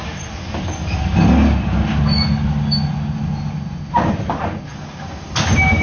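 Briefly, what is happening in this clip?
Enoshima Electric Railway train heard from behind the driver's cab: a steady low rumble of motors and wheels on the rails, broken by a few knocks.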